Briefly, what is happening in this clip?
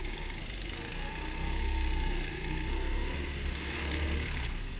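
Go-kart engine running at racing load, its pitch rising and falling over and over as the kart accelerates and lifts off through the corners, over a heavy low rumble and a steady hiss.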